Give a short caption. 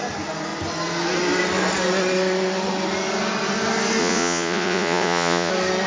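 Racing karts' 125 cc single-cylinder two-stroke engines running on track, their pitch rising and falling as they brake and accelerate through the corners.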